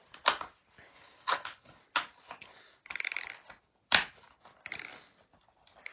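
Cardboard chocolate Advent calendar being handled and turned over: a few sharp cracks and clicks of the card flexing and being tapped, with short bursts of fingers rustling over its surface in between.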